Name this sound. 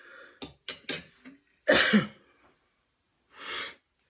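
person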